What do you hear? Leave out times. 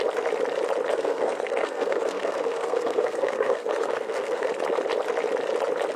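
Water boiling hard: a steady, dense bubbling full of small pops and gurgles.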